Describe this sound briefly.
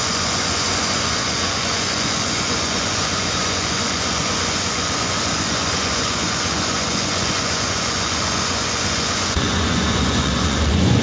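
383-cubic-inch LT1 small-block V8 running on an engine dyno through long-tube headers.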